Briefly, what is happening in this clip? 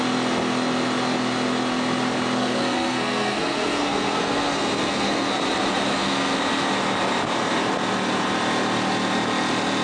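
6V53 Detroit Diesel two-stroke V6 in a 1972 Dodge AT4-760 prime mover, running steadily under way, heard from inside the cab with road noise.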